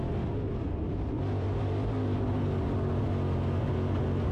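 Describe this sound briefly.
Dirt super late model's racing V8 heard from inside the cockpit at full throttle around the track, its note rising and falling through straights and turns.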